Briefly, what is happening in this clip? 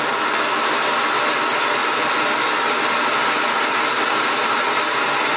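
Primus MFS multi-fuel stove burner running on propane with its control valve turned all the way up, the gas flame giving a steady, even rushing noise. The LP gas adapter feeding it is set to its lowest setting, and the small 0.35 mm jet limits the output.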